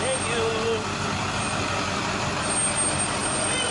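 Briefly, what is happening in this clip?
Large truck engine running steadily at a low idle-like rumble as it rolls slowly past, with voices from people close by.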